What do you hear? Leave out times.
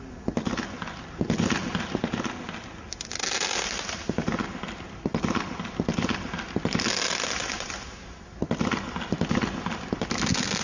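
Hitman 16-shot Cat 2 combination Roman candle barrage firing.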